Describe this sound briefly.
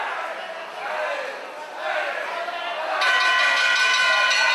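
Shouting voices from the crowd and ringside over ground-and-pound.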